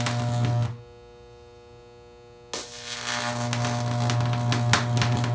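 High-voltage electric arc burning sodium: a loud mains buzz with crackling. It cuts out about a second in, strikes again with a sharp crack near three seconds in, and cuts out again near the end. In the gaps a steady transformer hum remains.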